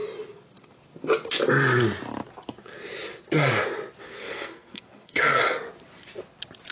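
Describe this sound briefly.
A man chugging a thick milkshake makes short, sudden vocal outbursts, gasps ending in a falling groan.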